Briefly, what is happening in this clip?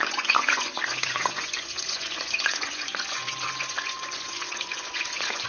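Raw kibe deep-frying in hot oil: a dense, steady crackling sizzle that starts a moment in as they go into the oil.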